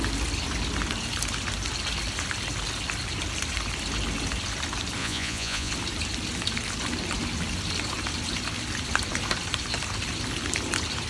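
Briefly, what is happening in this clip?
Steady rain falling, an even hiss with scattered ticks of individual drops and a couple of sharper drop hits.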